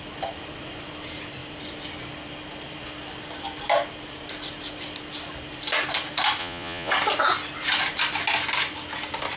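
Light plastic clicks and clatters from about three and a half seconds in, coming thicker toward the end: a gas leaf blower's fuel tank cap and small fuel can being handled during refuelling.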